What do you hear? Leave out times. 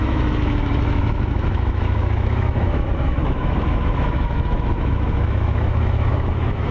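Harley-Davidson Sportster air-cooled V-twin engine of a dual-sport motorcycle running under way. Its pitch rises and falls as the throttle is worked.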